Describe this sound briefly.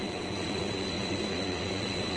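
Twin-screw plastic sheet extrusion line running: a steady machine hum and whine with a constant high-pitched tone.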